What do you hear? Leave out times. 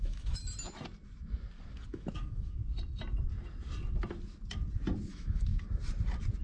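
Scattered light metallic clicks and clinks as gloved hands work a fan belt onto the pulleys of a Ferguson TEF20 engine, over a low rumble.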